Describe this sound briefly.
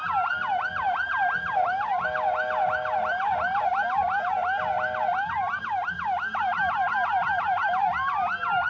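Several vehicle sirens sounding together.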